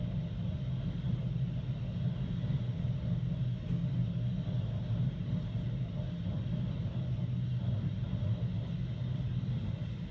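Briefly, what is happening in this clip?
Running noise of an NS Sprinter Light Train electric multiple unit under way, heard from inside the passenger cabin.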